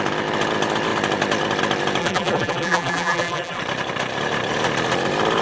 Sound effects > Other mechanisms, engines, machines
Poorly running hedge trimmer. Recorded with my phone.